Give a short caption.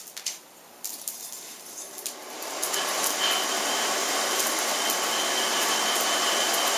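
Hand hammer striking a hot steel bar on an anvil, flattening the tip of a forged bottle opener.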